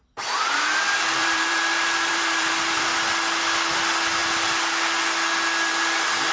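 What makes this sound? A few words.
vacuum cleaner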